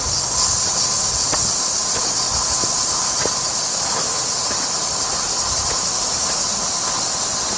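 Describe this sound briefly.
Cicadas buzzing in a steady, high-pitched chorus.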